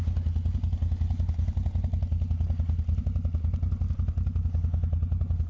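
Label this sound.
ATV engine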